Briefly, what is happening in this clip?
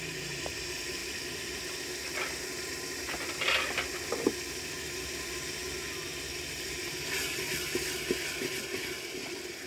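Tomato-onion masala simmering in an aluminium pot, a steady low sizzling hiss.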